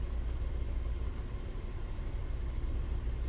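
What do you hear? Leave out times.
Steady low hum with a faint even hiss, room background noise with no distinct events.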